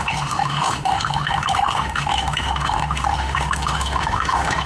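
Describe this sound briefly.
Keurig K-Express Essentials single-serve coffee maker starting an 8-ounce brew through a reusable K-cup.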